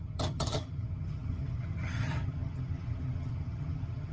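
Metal spatula knocking and scraping against a stainless steel wok as stir-fried vegetable filling is scooped out: two sharp knocks in the first second, then a scrape about two seconds in, over a steady low hum.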